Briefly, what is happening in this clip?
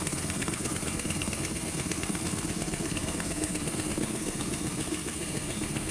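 Home-made oscillating (wobbler) model steam engine running on compressed air, its cylinder exhausting in rapid, even puffs. It gets gradually quieter as the air is turned down.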